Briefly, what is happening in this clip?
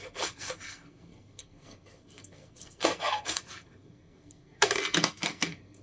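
Kitchen knife slicing a brinjal (eggplant) into rounds on a plastic cutting board.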